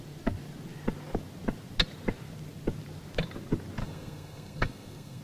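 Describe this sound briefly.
Ice pick striking glacier ice.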